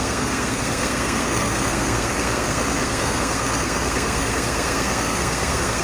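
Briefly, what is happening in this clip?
Diesel engine of a Cedarapids CR-416R tracked asphalt paver running steadily at idle, its note shifting slightly a couple of times.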